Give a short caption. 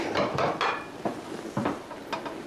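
A utensil clinking and scraping against a frying pan while an omelet cooks.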